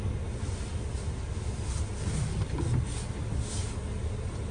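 Steady low rumble of idling engines heard from inside a car's cabin, with a faint hiss above it.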